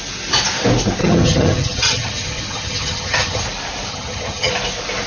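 Cooking at a gas stove: a metal utensil knocks and scrapes against a steel pot several times, over a steady hiss.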